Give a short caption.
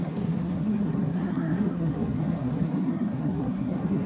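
Cabin noise of an Airbus A380 taking off, heard from a window seat: its four engines at takeoff thrust as a steady low rumble while the jet leaves the runway and climbs.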